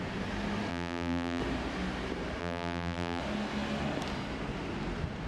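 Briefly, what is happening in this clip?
Road traffic on a city street: vehicles running past in a steady wash of noise.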